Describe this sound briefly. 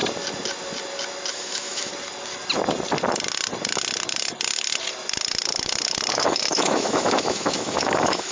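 Steel wire brush scrubbed over a fresh stick weld on thin steel square tubing to clean off slag.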